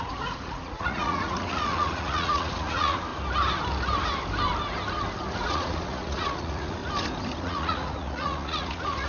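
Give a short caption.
A flock of gulls calling over one another in a dense, unbroken chorus of short cries.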